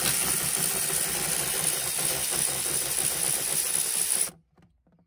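Milwaukee cordless ratchet motor running steadily as it spins out a 12 mm valve cover bolt. It cuts off suddenly about four seconds in.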